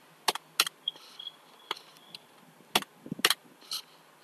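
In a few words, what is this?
computer keyboard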